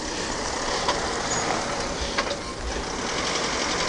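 Steady low rumble and hiss of outdoor background noise, with a few faint clicks.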